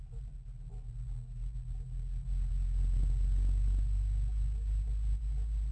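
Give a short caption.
Cabin rumble inside a Peugeot 306 RS race car driving slowly over dirt, with the engine running and a heavy low drone.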